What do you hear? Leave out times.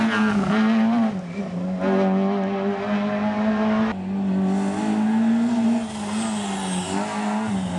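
Peugeot 106 rally car's engine revving hard through corners, its pitch climbing and dropping with throttle lifts and gear changes. The sound cuts abruptly several times from one pass to the next.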